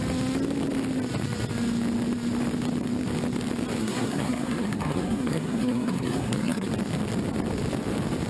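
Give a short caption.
Electric motor and propeller of an FPV model aircraft, heard from its onboard camera: a steady buzzing whine that wavers slightly in pitch.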